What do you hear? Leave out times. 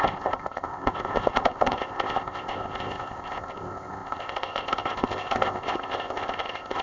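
Electric bicycle riding over a bumpy dirt track: a steady muffled rumble of wind and tyres with frequent knocks and rattles from the bike.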